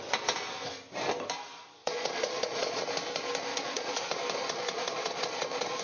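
Body hammer striking a sheet-metal motorcycle fender backed by a dolly. A few scattered taps come first; about one and a half seconds in, a fast, steady run of sharp ringing taps begins. This is on-dolly hammering, done to flatten a small crease in the panel.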